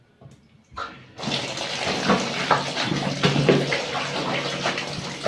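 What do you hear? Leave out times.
A stream of water pours steadily into a plastic basin full of laundry as the clothes are trodden.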